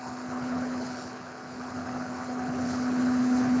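A faint steady low hum under a light hiss, with no other sound.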